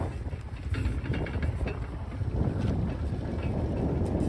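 Engine of a small ridden farm vehicle running steadily as it is driven along.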